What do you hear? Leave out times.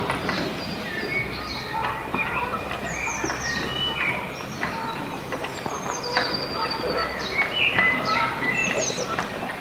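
Several songbirds singing at once: many short chirps, trills and whistles, overlapping.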